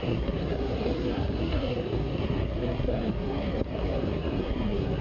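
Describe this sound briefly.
Cirrus SR-20's six-cylinder piston engine at low landing power, buried under heavy wind rush on the microphone.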